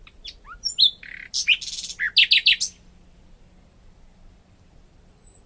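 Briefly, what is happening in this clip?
A songbird singing.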